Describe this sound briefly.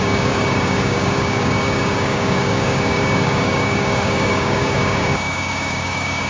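Steady drone of flight-line machinery running, with several steady whining tones over a broad hum.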